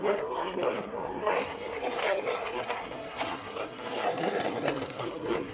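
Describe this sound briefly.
Saab JAS 39 Gripen fighter's single jet engine heard as the jet flies its display: loud, rough jet noise with a ragged, crackling texture.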